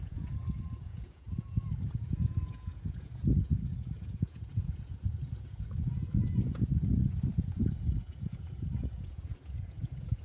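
Cattle drinking from a plastic tub trough: irregular wet slurping and sucking of water, with low rumbling noise throughout.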